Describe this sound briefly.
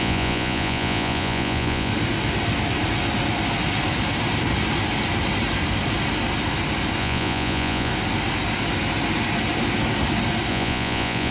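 Large sawmill band saw ripping lengthwise through a long timber beam as it is fed past the blade: a steady, unbroken hiss of blade through wood over the running machine.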